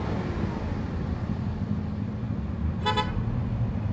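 Low, steady running of a pickup truck's engine as it tows a car on a strap, with two quick toots of a vehicle horn about three seconds in.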